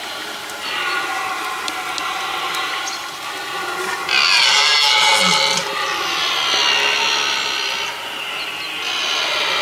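Red deer stag roaring (belling) during the rut: a run of long, drawn-out calls, the loudest about four seconds in.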